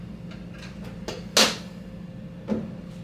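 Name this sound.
water jug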